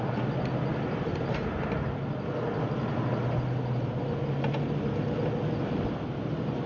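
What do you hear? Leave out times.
Wind buffeting the microphone, with a run of sharp clicks and knocks from hands and tools working on the wiring in a condenser unit's electrical compartment.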